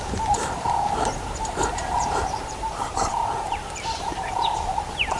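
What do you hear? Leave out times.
Bush ambience: a steady droning hum, with birds calling now and then in short falling whistles, and scattered faint clicks.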